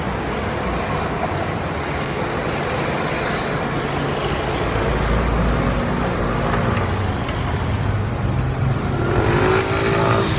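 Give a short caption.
Steady urban traffic noise.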